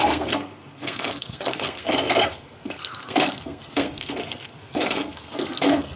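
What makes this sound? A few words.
stirring food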